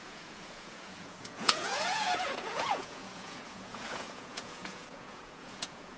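Tent zipper pulled along the fabric wall: a sharp click, then one rasp of about a second and a half whose pitch rises and falls. A shorter, fainter rasp follows, then a few light clicks.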